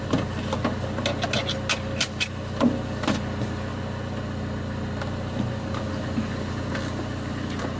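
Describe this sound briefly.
A seat belt is pulled out and buckled around a plastic pet carrier on a car seat, with scattered clicks, knocks and rustles over a steady low hum.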